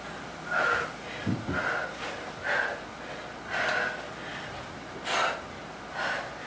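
A woman breathing hard through a set of rolling V-ups, with short sharp exhales and gasps about once a second: the heavy breathing of hard exertion in a high-intensity interval.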